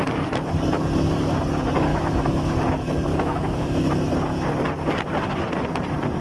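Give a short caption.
Motorcycle engine running steadily while riding, its pitch rising and easing a little with speed, with wind buffeting the microphone.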